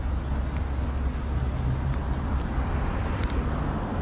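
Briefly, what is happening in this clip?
City street traffic: cars passing on the road alongside, a steady low rumble.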